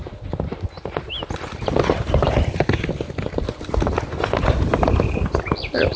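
Hoofbeats of ridden horses galloping on a dry sand track: rapid, irregular thuds that grow louder as the horses close in and pass near the end.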